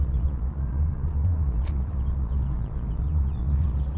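A steady low rumble on the microphone, with faint bird chirps in the background and one sharp click about one and a half seconds in.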